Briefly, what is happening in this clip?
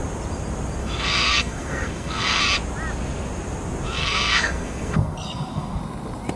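Birds calling: runs of short, repeated call notes.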